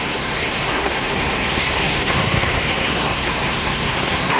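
Steady heavy rain falling on a waterlogged street, with a vehicle passing through the water; a vehicle horn toots briefly near the end.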